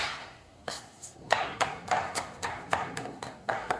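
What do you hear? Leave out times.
Kitchen prep sounds.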